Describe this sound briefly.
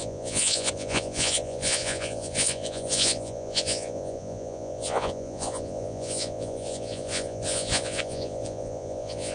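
Clear glitter slime being stretched, squeezed and kneaded by hand: irregular sticky clicks, crackles and squelches, with a faint steady hum underneath.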